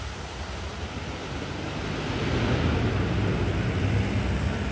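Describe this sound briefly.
Turboprop airliners.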